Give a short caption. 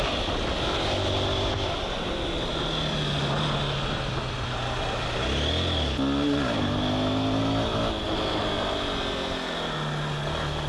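A 190cc motorcycle engine being ridden, its pitch rising and falling several times as the throttle is opened and closed.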